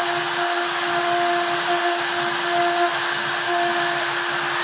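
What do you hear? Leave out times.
Home-built CNC router at work, its spindle running steadily as the bit cuts into a wooden board.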